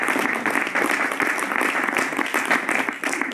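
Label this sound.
applause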